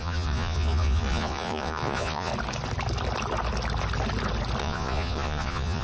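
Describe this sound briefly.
Water trickling and pouring steadily into a koi pond.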